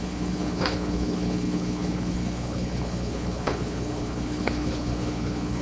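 Steady electrical mains hum with several evenly spaced overtones, with a few faint single clicks and a brief cluster of handling clicks and rustles near the end.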